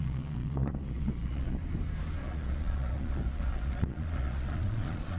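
Turbocharged Honda D16 four-cylinder engine and road noise heard from inside the Civic's cabin while driving. The engine note drops about a second in, holds steady, then rises a little near the end.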